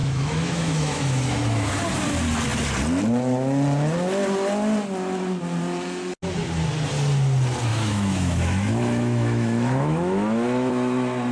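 Rally car engine approaching unseen: the note drops as the car slows and changes down, then climbs steeply as it accelerates hard. After a break about six seconds in, the same falling and then rising engine note comes again.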